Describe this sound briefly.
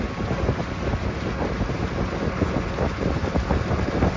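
Boat motor running while the boat travels across the lake, with heavy wind buffeting the microphone.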